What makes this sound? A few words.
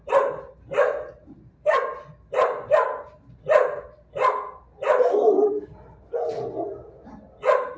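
dog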